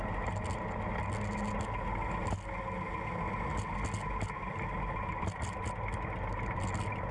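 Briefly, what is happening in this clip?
Harley-Davidson Road Glide's V-twin engine running steadily on the ride, with wind noise on the microphone.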